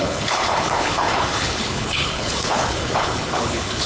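Chalk on a blackboard: faint, irregular taps and short scratches as someone writes, a few strokes a second.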